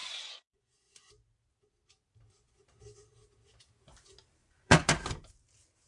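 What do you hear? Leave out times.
Angle grinder with a flat disc grinding the cutting edge of a steel lawn mower blade, in back-and-forth passes.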